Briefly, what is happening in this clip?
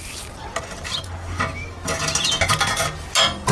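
Steel hand tools tapping, clinking and knocking against the rusty steel frame, handlebar and wheel parts of a vintage tricycle being taken apart, in quick runs of sharp metallic knocks.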